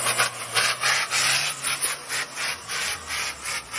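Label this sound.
off-road buggy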